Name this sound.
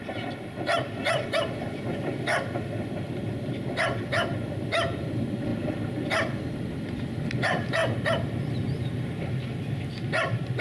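dog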